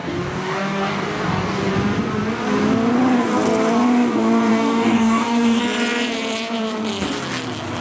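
Jokkis race cars' engines running hard on a gravel track, the pitch climbing and falling as cars rev through the corner and pass. Loudest in the middle.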